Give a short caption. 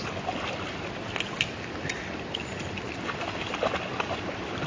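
A puppy splashing through shallow water, its paws slapping the surface in quick, irregular splashes.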